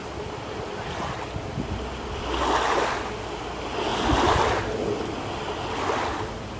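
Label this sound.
lake waves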